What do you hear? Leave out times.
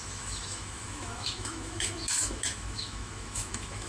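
Metal spoon clinking and scraping against a bowl and serving tray while eating.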